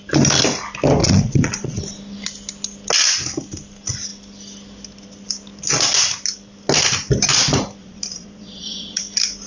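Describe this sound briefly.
Irregular clicks, knocks and clatter as circuit boards and a screwdriver are handled and worked against the sheet-metal case of a switch-mode power supply, with a faint steady hum underneath.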